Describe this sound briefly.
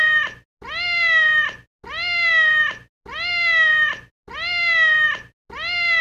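A series of animal calls.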